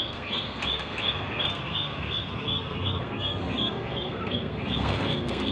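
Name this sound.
bird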